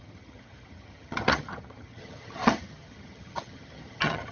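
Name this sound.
wood handling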